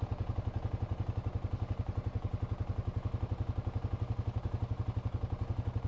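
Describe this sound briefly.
Honda FourTrax Foreman ATV's single-cylinder engine running steadily at cruising speed, with a fast, even throbbing pulse.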